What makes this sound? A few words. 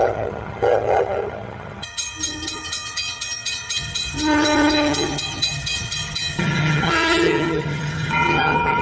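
train horn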